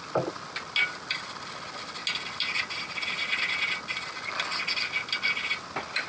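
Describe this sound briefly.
Old toothbrush scrubbing the painted metal top plate of a jukebox record changer with degreaser.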